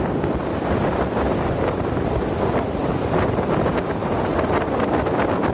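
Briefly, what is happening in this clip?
Wind buffeting the microphone from a moving car, over the steady rush of tyres on wet asphalt.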